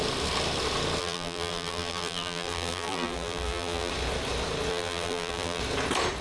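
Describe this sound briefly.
Tacx Flux S direct-drive smart trainer running with a rider pedalling up toward 20 mph: a steady flywheel and drivetrain hum with a held mid-pitched tone.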